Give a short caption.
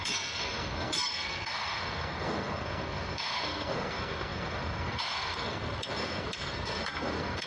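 Hammer blows on steel at the worn wear plate of a concrete pump's S-valve, as its fixing screws are knocked loose.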